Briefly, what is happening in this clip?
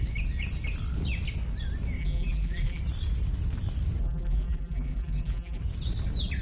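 Many small birds chirping and singing over a steady low rumble of outdoor background noise.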